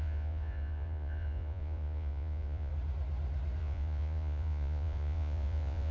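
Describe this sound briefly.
EMD GP38 diesel-electric locomotive (Maine Central 255) approaching on the rails.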